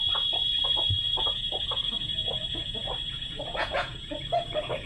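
Steady, high-pitched insect chorus, with scattered short clicks and rustles and one sharper knock about four seconds in.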